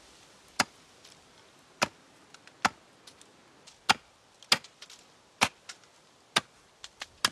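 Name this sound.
wood chopping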